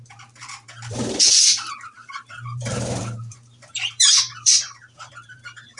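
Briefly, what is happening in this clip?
Budgerigars chirping in short, sharp, high calls.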